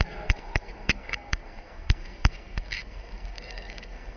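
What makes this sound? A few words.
camera handling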